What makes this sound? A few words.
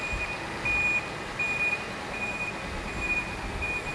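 garbage truck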